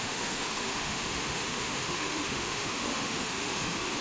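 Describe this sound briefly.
Steady rushing of a waterfall plunging into a rocky pool, holding an even level throughout.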